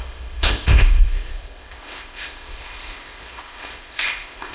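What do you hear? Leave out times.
Knocks and clunks from handling parts at a welded steel frame.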